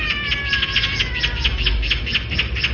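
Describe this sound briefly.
Several kittens meowing in short, overlapping calls. After a short break, higher, drawn-out cat cries follow that fall in pitch, with a fast, rattling chatter over the later ones.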